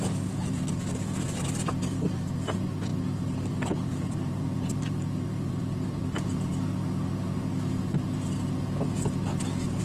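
A few light knocks and clicks of wooden pieces being handled and set against each other on a wooden workbench, the loudest about three and a half and seven and a half seconds in, over a steady low hum.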